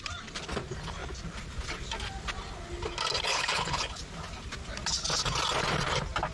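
Metal clinks and scrapes from a Tecumseh BV 153 vertical-shaft engine's crankcase being worked open, with two loud rasping bursts of metal on metal, about two and a half and four and a half seconds in.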